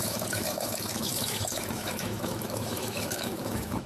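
Water poured from a vessel into a pressure cooker pan of sautéed vegetables, splashing steadily, then stopping about three and a half seconds in.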